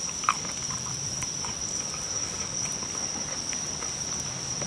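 Steady, high-pitched night insect chorus of crickets, with faint scattered clicks of someone chewing fried plantain, one a little louder about half a second in.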